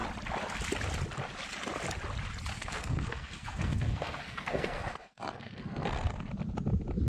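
Feet splashing as someone wades through shallow water, with wind buffeting the microphone. The sound drops out for a moment about five seconds in.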